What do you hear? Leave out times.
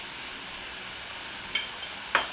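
Metal spoon and fork clinking and scraping against a ceramic plate as a toddler eats, a few sharp clicks over a steady hiss.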